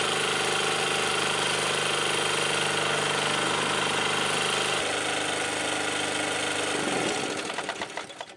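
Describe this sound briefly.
Small generator engine running on wood gas from a gasifier, under electrical load.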